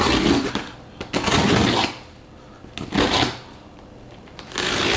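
A blade drawn through packing tape along the seam of a cardboard box: four scraping strokes, each under a second, with short pauses between them.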